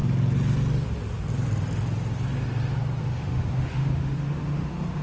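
City street traffic: vehicle engines running with a steady low hum under a faint wash of road noise. A single sharp click sounds just after the start.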